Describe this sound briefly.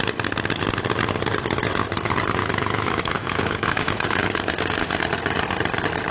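Supercharged nitromethane engine of an AA/fuel funny car running at low speed, with a dense, rapid firing clatter.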